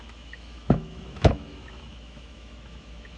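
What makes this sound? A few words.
pouring water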